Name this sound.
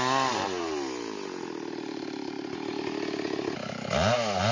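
chainsaw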